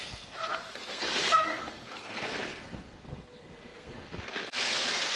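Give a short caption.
Wind rushing over the microphone together with mountain-bike tyres running over a wet, muddy trail. The sound changes abruptly several times.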